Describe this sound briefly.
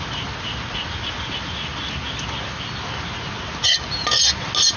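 Steady rapid insect chirring.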